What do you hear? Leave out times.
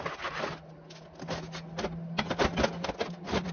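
Welding on steel frame tubing: a few short arc bursts early on.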